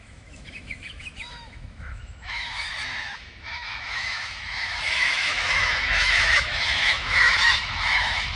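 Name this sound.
cockatoo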